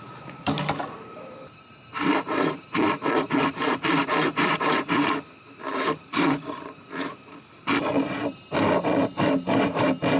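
A hand tool rasping back and forth on bamboo in quick, even strokes, about three to four a second. The strokes come in two main runs with a short pause between them.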